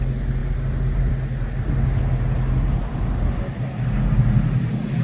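A vehicle engine idling with a steady low drone that dips a few seconds in and comes back stronger near the end.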